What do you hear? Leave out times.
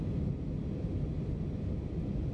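Steady low rumble inside the cabin of an Airbus A319 in flight, from a window seat over the wing: engine and airflow noise.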